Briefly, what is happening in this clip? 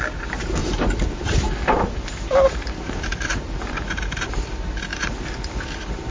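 Small palm carving gouge taking short cuts through the scorched surface of a wooden bowl into the clean wood beneath: faint, irregular scratchy slicing and scraping.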